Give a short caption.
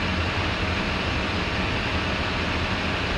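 Steady, even background hiss of room tone with a faint constant hum, unchanging throughout, with no distinct events.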